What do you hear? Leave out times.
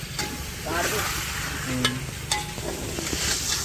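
Chicken masala with green chillies frying in oil in a pot and being stirred with a metal spoon.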